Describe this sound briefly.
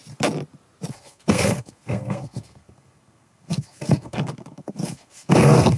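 Needle and thread being pulled through embroidery fabric again and again while working chain stitch.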